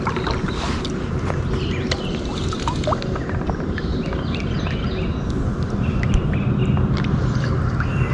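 Spinning reel being cranked to retrieve a cast lure, with small irregular clicks and handling noise and a short burst of noise at the start. Birds chirp repeatedly in the background.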